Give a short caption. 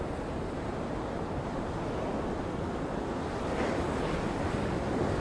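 Heavy surf breaking and gale-force wind blowing over the sea, with wind buffeting the microphone.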